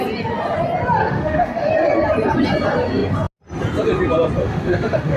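Indistinct chatter of people's voices, with no clear words. It cuts out completely for a moment just past the middle and then resumes.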